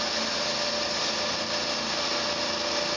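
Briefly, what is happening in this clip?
The diesel engines of a 44 ft motor lifeboat running steadily at cruising speed, a constant mechanical drone with a thin steady whine. Water rushes and splashes along the hull as the boat runs through chop.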